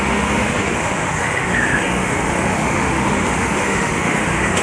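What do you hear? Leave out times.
Small go-kart engines running at speed, heard from the driver's seat: the steady drone of the kart's own engine with other karts close by. The engine pitch rises and falls a little, and a few brief high squeals come through now and then.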